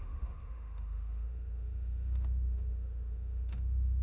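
2003 Saab 9-3's engine just started and idling steadily, a low even hum. A faint high whine fades out over the first second. A few sharp clicks come in the latter half.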